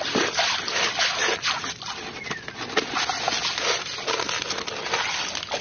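Wet gravel rattling and scraping as a hand rakes through it in a plastic toy dump truck's bed, with shallow water sloshing and splashing around it. Near the end the bed tips and the gravel spills out into the water.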